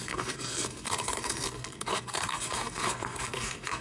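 Small detail scissors cutting through medium-weight cardboard packaging: a run of short, irregular snips, louder in the second half.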